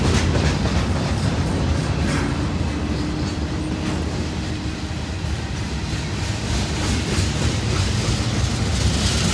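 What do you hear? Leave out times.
Freight cars of a long train rolling past: a continuous rumble of steel wheels on rail with clickety-clack over the rail joints.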